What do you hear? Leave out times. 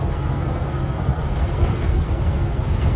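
Volvo B9TL double-decker bus driving along, heard from inside the passenger cabin: a steady low engine and road rumble with a thin high whine over it and occasional light rattles from the bodywork.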